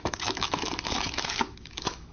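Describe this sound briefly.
Trading card box and pack wrappers being handled and opened: crinkling and tearing.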